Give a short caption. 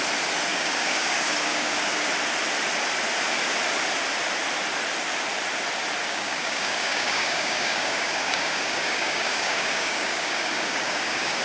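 Ocean surf breaking on a rocky beach, heard as a steady, even wash of water noise.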